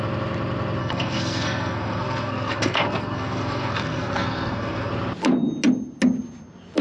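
Diesel truck engine idling steadily with a couple of light clicks. About five and a half seconds in, a claw hammer strikes metal on the trailer deck six times, two or three blows a second, each with a short metallic ring.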